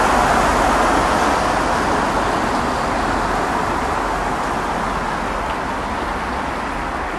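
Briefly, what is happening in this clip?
Road traffic.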